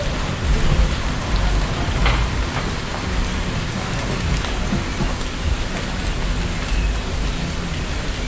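Street ambience of steady rain falling on surfaces: an even hiss over a low rumble, with a few small scattered ticks.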